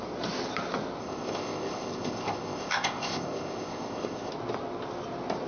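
A few faint metallic clicks and light rubbing as crimping pliers are worked onto an aluminum crimp loop on mechanics wire, with the sharpest pair of clicks about two and a half seconds in.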